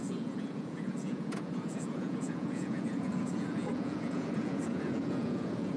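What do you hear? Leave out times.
Steady low rumble inside a car's cabin as it idles and creeps forward in slow traffic, with faint indistinct voices in the background.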